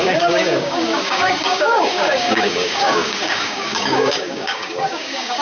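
Fried noodles sizzling on a large flat iron griddle while two metal spatulas scrape and toss them. Sharp clacks of spatula on the metal plate come about once or twice a second.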